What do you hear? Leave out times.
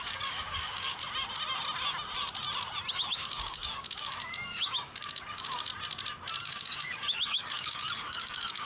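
Seabird colony calling: repeated pitched cries over a low wind rumble.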